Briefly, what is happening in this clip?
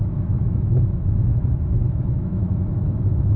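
Steady low rumble of wind buffeting an outdoor nest-camera microphone.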